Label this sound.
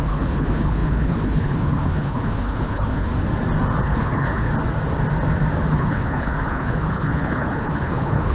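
ambient noise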